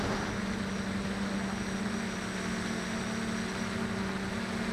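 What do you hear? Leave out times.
Brushless motors and propellers of a DJI F450 quadcopter humming steadily, picked up by its onboard camera.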